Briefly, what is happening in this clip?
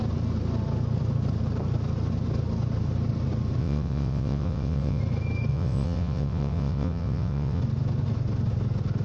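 Motorcycle engine of a Philippine tricycle (motorcycle with sidecar) running steadily as it travels along the road, heard from the sidecar as a continuous even drone.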